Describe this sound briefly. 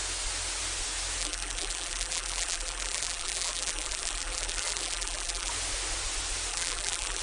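Loud, steady hiss like static, with no other sound standing out above it.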